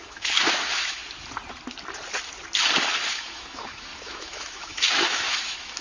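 Muddy pond water being bailed out with a bucket and flung onto the grass bank: three splashes, about two seconds apart, with sloshing and dripping between them.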